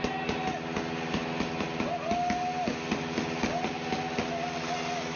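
Motorcycle engine running steadily, with repeated sharp pops of firecrackers going off throughout. A pitched tone repeatedly dips down and comes back up over it.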